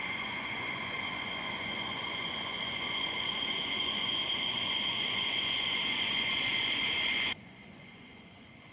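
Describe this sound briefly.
F-15E Strike Eagle's twin jet engines whining at taxi power: a loud, steady high whine over a rush of engine noise that grows slightly louder.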